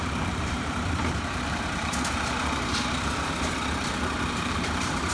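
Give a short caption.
Steady drone of construction-site machinery running, with a handful of sharp metallic clanks from steel rebar being handled at a rebar bending machine.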